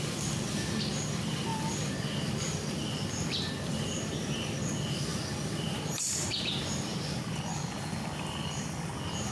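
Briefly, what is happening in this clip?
Outdoor ambience.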